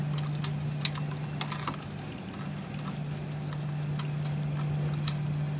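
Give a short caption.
Steady low electrical hum, with sharp plastic clicks and knocks as a front-loading washer's detergent dispenser drawer and a bottle cap are handled.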